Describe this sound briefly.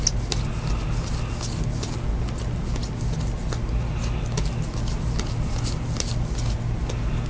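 Baseball trading cards being flipped through by hand: soft swishes and scattered light ticks as card after card slides off the stack.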